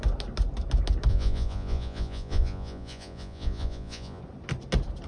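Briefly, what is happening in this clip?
Rapid soft tapping of a round ink-blending dauber pressed again and again onto paper through a plastic stencil.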